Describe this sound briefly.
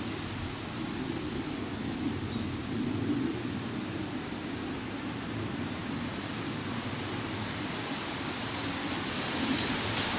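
Wind buffeting the microphone outdoors.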